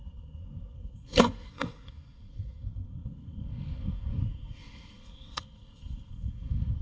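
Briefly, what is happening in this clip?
Arrows shot from a bow at a hanging target.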